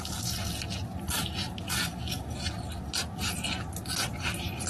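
Biting into and chewing crisp-crusted fried chicken, a run of short crunches and crackles close to the mouth.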